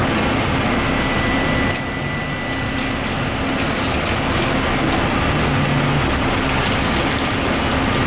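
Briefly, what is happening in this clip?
Steady machine hum and rushing noise of a commercial kitchen.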